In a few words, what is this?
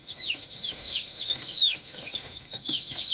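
chicks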